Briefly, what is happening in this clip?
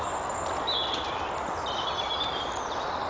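Woodland birds singing: scattered short chirps and trills from several birds, over a steady rushing noise, with a few faint ticks.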